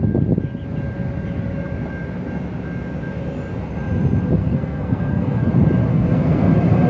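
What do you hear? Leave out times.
San Diego Trolley light-rail trains passing at a station.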